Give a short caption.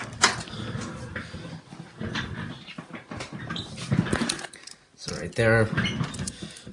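Clicks, knocks and scraping of computer hardware being handled as a hard disk is fitted back into a desktop PC case, with cloth rubbing against the microphone.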